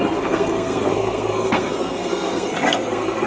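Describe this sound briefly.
JCB 3DX backhoe loader's diesel engine running steadily under digging load as the backhoe bucket scoops soil. Scattered sharp knocks and clanks.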